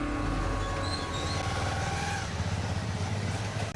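Busy street noise with a small motorcycle engine running as the bike rides slowly along the lane.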